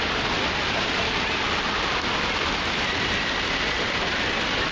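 Steady rush of falling and splashing water at an indoor waterpark, an even wash of noise with no single splash standing out.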